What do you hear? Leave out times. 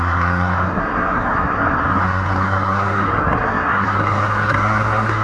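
Stock exhaust of a Hyundai i20 Elite's 1.2-litre four-cylinder petrol engine while driving.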